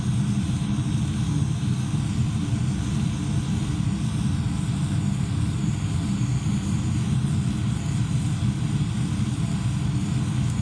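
A jeweler's gas-and-oxygen torch flame burning with a steady low rush as it is played over small metal pieces to pre-melt the solder.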